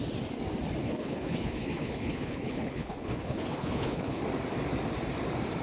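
Wind buffeting the phone's microphone over the steady wash of rough surf on a beach, a continuous noise with most of its weight in the low end.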